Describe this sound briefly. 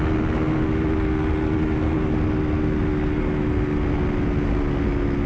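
Honda motorcycle engine with an aftermarket exhaust, held at steady high revs at full road speed. The pitch stays constant throughout, under heavy wind rush on the microphone.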